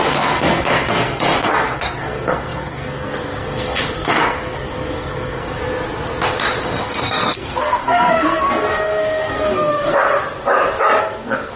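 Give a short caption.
Homemade arc welder, built from a rewound ceiling-fan motor stator fed by a battery, crackling steadily with a faint hum as it welds square metal tube.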